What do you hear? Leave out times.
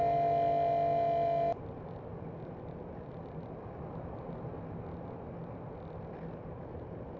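The E-Do Model SkyEye RC plane's single electric motor and propeller whine steadily.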